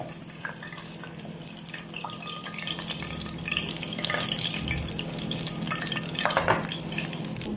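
Hot frying oil sizzling and crackling, growing busier partway through, with a few light clicks of metal tongs as the fried fish is set on the platter, over a steady low hum.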